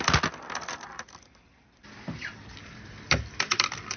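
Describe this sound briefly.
Many marbles rolling and clattering down a wooden marble run.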